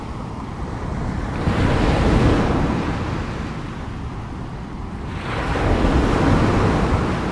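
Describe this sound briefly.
Ocean surf: small waves washing in over a rocky shore.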